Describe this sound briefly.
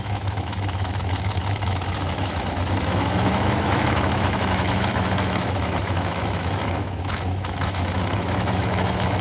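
Drag race car engines at full power, loud and steady.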